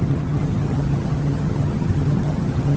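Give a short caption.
Steady, unbroken soft noise, deep and heavy in the low end with little hiss on top.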